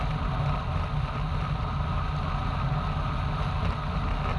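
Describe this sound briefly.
Loud, steady wind rush buffeting the microphone of a bicycle-mounted action camera on a fast road-bike descent, mixed with tyre noise on asphalt.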